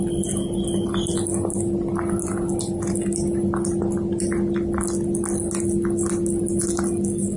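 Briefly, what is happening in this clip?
A kitten chewing and gnawing on a scrap of food: a steady run of small clicks and crunches.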